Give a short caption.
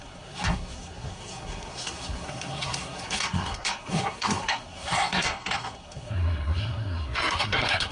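Irregular metal clanks and knocks as a school bus's factory pedal assembly is wrenched and worked loose from its mounting under the dash.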